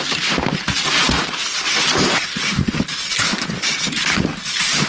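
Footsteps and ski-pole plants crunching in sticky snow, a steady rhythm of strides.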